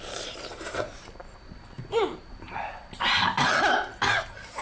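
A person coughing in a quick run of about three harsh coughs a little past the middle, set off by very spicy Buldak noodles burning the throat.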